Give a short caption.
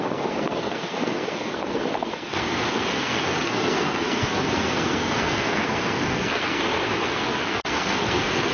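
Sea waves breaking over rocks and surf washing up a pebble beach: a steady rush of water.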